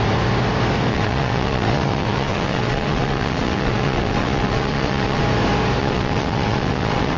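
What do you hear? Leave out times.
Liebert computer-room air-conditioning unit running: a steady rush of blower air with a low hum and a faint steady tone.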